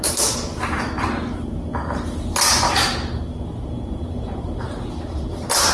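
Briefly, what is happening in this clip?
Hand work on an engine on a dyno stand.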